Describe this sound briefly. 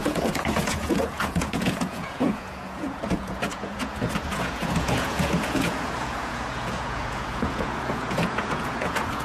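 Goat kids' hooves tapping and clattering on the shingled roof of a small wooden playhouse as they play.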